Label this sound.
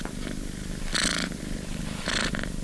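cat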